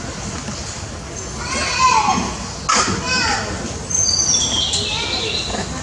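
Long-tailed macaques calling: squealing cries that fall in pitch, a sharp knock about three seconds in, then higher thin calls near the end.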